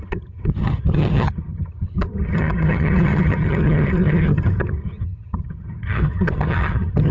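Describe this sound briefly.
Mountain bike riding a rough, rocky trail.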